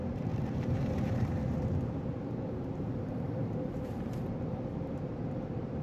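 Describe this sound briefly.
Automatic brush car wash heard from inside the car: brushes, water spray and wash machinery over a steady faint hum.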